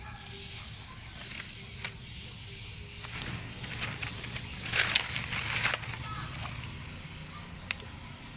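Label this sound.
fish handling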